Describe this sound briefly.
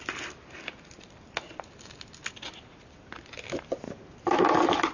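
Yummy Nummies gummy-mix powder packets crinkling as they are handled and tapped, and tearing as they are opened, with a few louder rustles.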